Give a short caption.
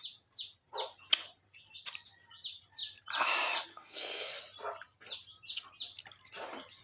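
Close-up eating sounds from boiled crab: repeated sucking and lip smacks on the meat.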